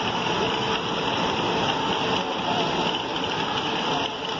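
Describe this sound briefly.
LEGO Great Ball Contraption modules running: many small plastic balls clattering and rattling through motorized lifts and conveyors in a steady, dense rattle.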